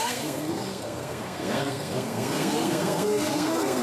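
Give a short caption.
Several 1/5-scale petrol RC off-road buggies racing, their small two-stroke engines revving up and down over one another in an overlapping, chainsaw-like buzz.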